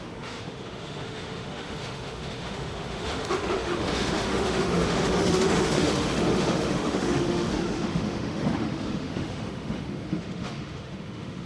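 A diesel-hauled heritage train passing: the locomotive's engine and the wheels clicking over rail joints, building to a peak about six seconds in and then fading away.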